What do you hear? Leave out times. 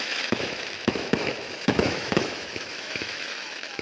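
Fireworks going off in a rapid, continuous run of bangs and pops over a steady crackle and hiss.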